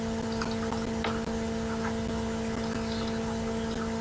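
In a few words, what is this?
stylus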